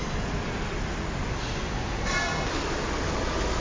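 Steady street traffic noise with a heavy low rumble, and a brief pitched sound a little past halfway.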